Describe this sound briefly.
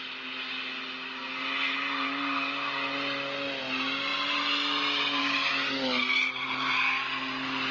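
A drift car's engine held at high revs while its tyres squeal and hiss, sliding sideways through a bend.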